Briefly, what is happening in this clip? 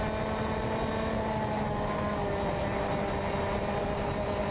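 Racing kart engine under hard acceleration.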